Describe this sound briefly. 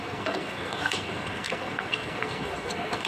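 A steel spoon stirring thick curry in an aluminium pressure cooker, clinking and scraping against the pot wall many times.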